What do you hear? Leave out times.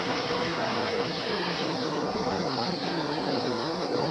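Steady industrial noise of steel mill machinery at work, an even, unbroken rush.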